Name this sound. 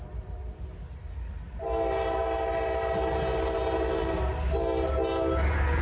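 train horn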